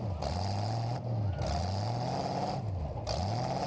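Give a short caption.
Engine of a full-size demolition derby truck, heard from inside its stripped cab.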